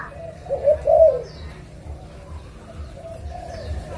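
Spotted dove cooing: a short phrase of two quick notes and a longer one about a second in, then quieter.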